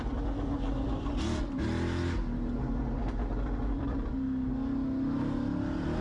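Straight-piped C6 Corvette's LS2 V8 exhaust heard from inside the cabin, running loud under way. About a second in there is a short louder burst with a brief dip and rise in engine pitch, and near the end the engine pitch climbs slowly.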